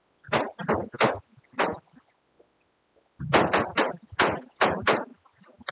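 Chalk writing on a blackboard: short scratchy taps and strokes, a few in the first two seconds, then a quicker run of about eight from about three and a half seconds in.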